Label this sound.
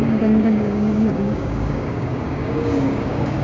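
traffic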